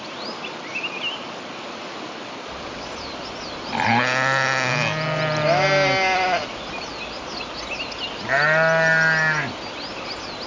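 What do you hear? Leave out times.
Sheep bleating.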